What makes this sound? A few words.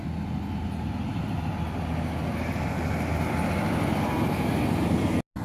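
motor grader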